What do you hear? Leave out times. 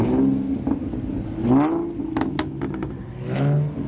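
Car engines revving as cars drive slowly past.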